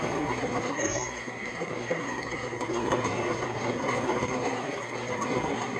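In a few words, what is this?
lathe drilling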